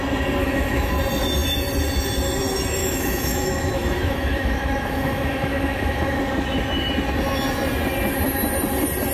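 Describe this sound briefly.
Tank cars of a freight oil train rolling past, a continuous low rumble of wheels on rail with steady high-pitched squealing and ringing from the wheels.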